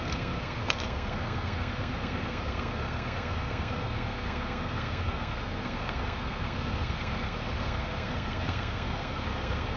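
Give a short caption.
MXS aerobatic monoplane's piston engine and propeller, a steady distant drone from the aircraft flying overhead.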